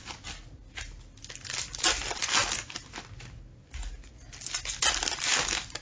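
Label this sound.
foil wrapper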